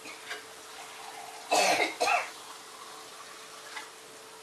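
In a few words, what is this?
cough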